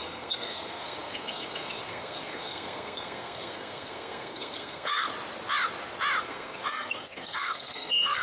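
Outdoor summer ambience with a steady high insect drone. From about halfway a bird sings a run of about six sweeping whistled notes, then fast twittering trills near the end.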